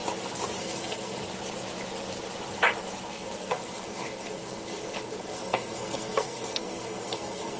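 Mushrooms and ham frying in butter in a metal pan with a steady sizzle, while a wooden spoon stirs them and now and then knocks against the pan. The sharpest knock comes about two and a half seconds in.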